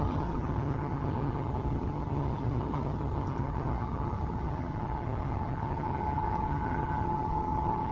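Walkers Limited electric multiple unit running at speed, heard from inside the passenger car: a steady rumble of wheels on track. A steady high whine joins in about five and a half seconds in.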